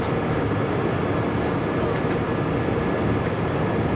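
Steady jet engine and airflow noise inside an airliner cabin during the climb after takeoff.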